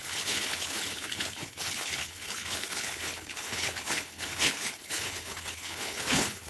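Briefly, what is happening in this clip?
Thin clear plastic bag crinkling and crackling loudly as a plastic face mask is handled and pulled out of it, full of sharp crackles.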